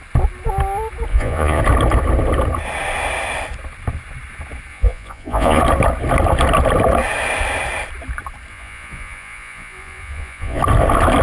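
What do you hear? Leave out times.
Scuba diver breathing through a regulator underwater.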